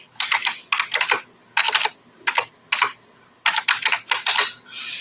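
Computer keyboard typing in quick bursts of keystrokes, with short pauses between the bursts.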